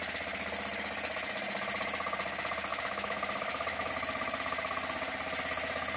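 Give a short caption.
Small fishing boat's engine running steadily while the boat is underway.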